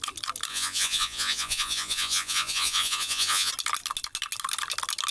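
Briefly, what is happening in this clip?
Steel teaspoon rapidly beating instant coffee, sugar and a little milk against the inside of a glass mug: fast, continuous clinking and scraping. The mixture is being whipped into a froth for beaten coffee.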